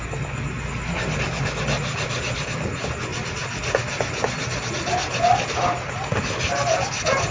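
Sheets of paper rustling and rubbing as they are handled and shifted in the hands, a quiet scratchy friction that picks up about a second in.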